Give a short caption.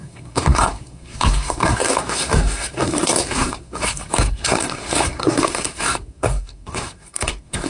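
Fluffy pale-green slime being stretched, pressed and squeezed by hand, giving a dense, irregular run of sticky crackles and clicking pops.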